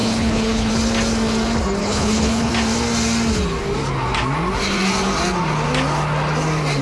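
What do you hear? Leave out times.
Drift Miata's engine revving hard, held high and steady for long stretches and dropping sharply a few times before climbing again, with the tyres squealing as the car drifts.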